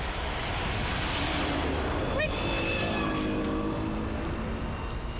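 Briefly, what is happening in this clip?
Wind buffeting the microphone while riding, a steady low rumble. Road traffic passes.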